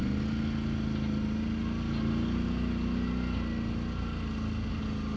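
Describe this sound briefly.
Single-cylinder-style ATV engine running at a steady trail-riding throttle.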